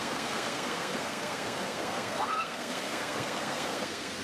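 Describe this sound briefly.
Steady rush of a waterfall and churning water as two men splash about in the pool below it.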